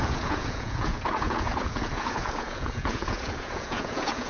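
Wind buffeting an action camera's microphone as a mountain bike rolls down a rocky dirt trail, with scattered knocks and rattles from the tyres and bike over the rocks. The noise eases off near the end as the bike slows.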